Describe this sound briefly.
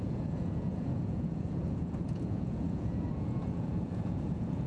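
Steady cabin noise inside an Airbus A330-200 in flight: the low, even drone of its jet engines and the rush of air past the fuselage, heard from a window seat over the wing.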